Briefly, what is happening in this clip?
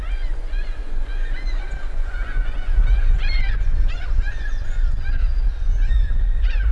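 Waterfowl calling: many short, overlapping calls, over a heavy low rumble of wind on the microphone.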